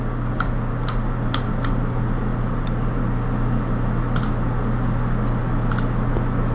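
Computer mouse clicking several times at scattered intervals, faint, over a steady low electrical hum.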